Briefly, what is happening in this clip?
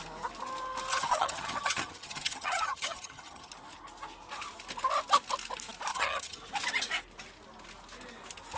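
Laying hens squawking and clucking in irregular bursts as they are forced into a low-roofed broiler transport drawer, calls of panic at the handling.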